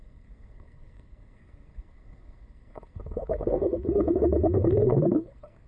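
Underwater burbling of air bubbles from a diver breathing out: a rapid fluttering rumble of about two seconds that starts about two and a half seconds in and stops abruptly.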